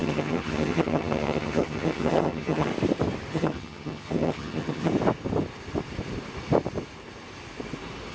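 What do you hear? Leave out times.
A long container freight train rolling past. The wagons make a continuous rumble, with repeated clacks as the wheelsets pass over the rail joints.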